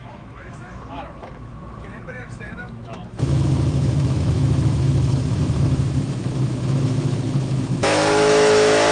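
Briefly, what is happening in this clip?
Nissan Silvia S13 drift car engine running with a loud, low rumble.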